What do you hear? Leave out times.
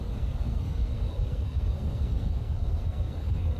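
Wind buffeting the microphone outdoors: a steady low rumble that flutters without a break.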